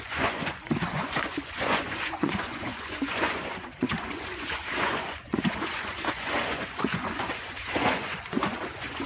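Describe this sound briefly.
Irregular splashing and sloshing of shallow muddy water as people wade through it and grab at fish by hand, many short splashes one after another.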